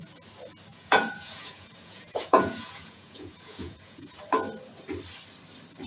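A spatula stirring sliced onions and tomatoes in a metal pan: four or five sharp scrapes and knocks against the pan, some with a brief ring.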